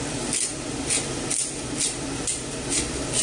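Black pepper grinder being twisted over a pan, with about two short grinding strokes a second starting about half a second in.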